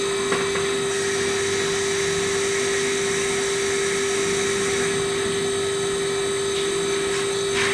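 A steady, unchanging hum on one pitch, with faint hiss behind it and two faint soft ticks, one under half a second in and one near the end.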